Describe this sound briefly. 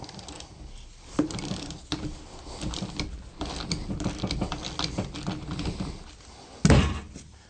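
Socket ratchet clicking in a long irregular run as it backs off the pinion nut on a power steering rack-and-pinion.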